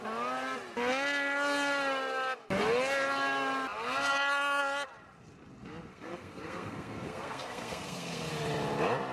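Ski-Doo two-stroke snowmobile engine revving hard close by, its pitch climbing and dropping with the throttle for about five seconds. Then it falls away to a quieter snowmobile engine that grows steadily louder as the sled comes back.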